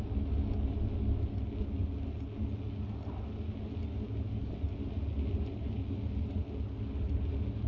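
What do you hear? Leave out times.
Steady low rumble of wind buffeting an action camera's microphone on a moving bicycle, mixed with road and tyre noise.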